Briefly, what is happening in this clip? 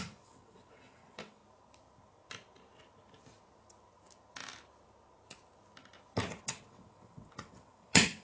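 Hard plastic K'nex rods and connectors clicking together and tapping on a wooden tabletop: irregular sharp clicks, a handful of them louder than the rest.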